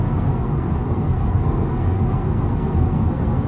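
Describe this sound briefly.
Steady low rumble of a car driving along: engine and tyre noise on the road.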